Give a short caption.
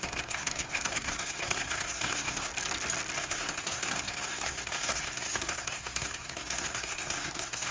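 A bicycle being pedalled.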